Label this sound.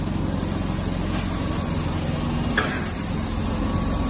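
subway car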